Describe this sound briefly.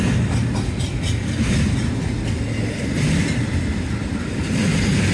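Cars of a long double-stack intermodal container train rolling past: a steady, loud low rumble of freight-car wheels on the rails, with occasional sharp clanks.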